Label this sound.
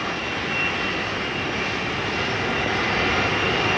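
jet engine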